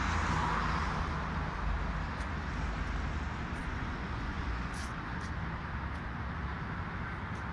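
Steady road-traffic noise: an even rush with a low rumble beneath it.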